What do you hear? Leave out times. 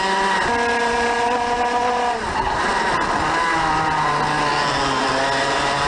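Onboard sound of a KA4 junior kart's two-stroke engine at racing revs.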